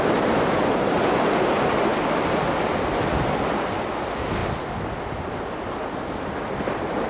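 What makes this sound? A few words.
waves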